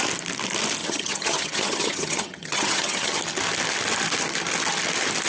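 Plastic packaging crinkling and rustling as it is handled, with a brief pause about two and a half seconds in.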